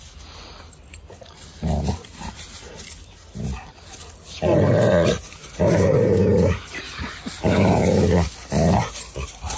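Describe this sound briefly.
A Labrador dog growling in play while biting and tugging at a stick.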